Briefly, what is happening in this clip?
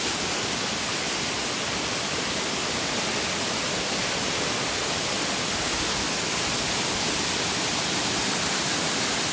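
A low-flow waterfall splashing down over rock ledges: a steady, even rush of falling water.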